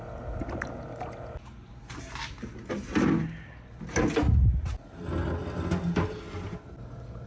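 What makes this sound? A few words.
marble run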